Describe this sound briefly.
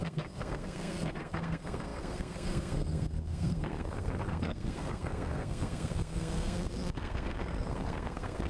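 DJI Phantom quadcopter's electric motors and propellers buzzing steadily, heard from the GoPro on the drone's body. Wind buffets the microphone with a heavy low rumble. The motor pitch wavers up and down as the drone manoeuvres.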